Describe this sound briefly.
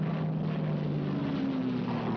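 Piston aircraft engines droning steadily and loudly.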